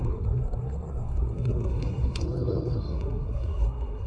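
Dry dead leaves and bracken crackling and crunching as they are crushed by hand and dropped into a small steel wood-burning stove, with many scattered sharp crackles.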